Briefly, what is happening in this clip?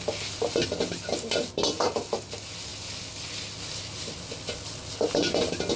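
Metal ladle scraping and knocking against a wok as egg and rice are stir-fried for fried rice, over a steady sizzle of hot oil.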